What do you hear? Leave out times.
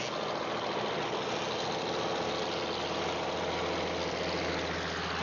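Vintage Brockway heavy trucks' engines running steadily as they approach.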